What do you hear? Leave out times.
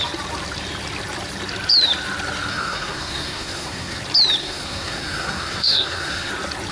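Aquarium air stone bubbling steadily, a continuous trickling, splashing water sound.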